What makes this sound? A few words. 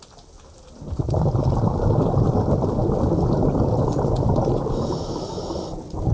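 scuba bubbles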